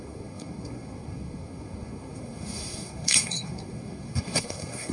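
A hard plastic toy brick clacking onto a laminate floor: one sharp clack a little past halfway, then a few lighter taps.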